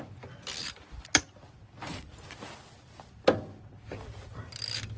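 Hand tools and loose bolts being handled while unbolting an outboard's lower unit: scattered light clicks and rustles, with two sharp metallic knocks, one about a second in and one about three seconds in.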